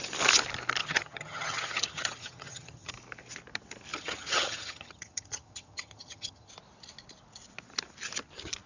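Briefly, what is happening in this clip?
Hand trowel digging and scraping through loose garden soil: scattered crunches and small clicks.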